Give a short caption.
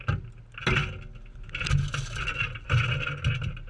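Galahs feeding from a seed bowl close to the microphone: dense runs of sharp clicks, taps and scrapes as their beaks pick and crack seed against the bowl, with dull knocks and thuds where the birds bump the camera.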